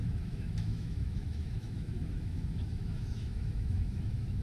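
Steady low rumble of a large exhibition hall's background noise, with faint distant crowd chatter.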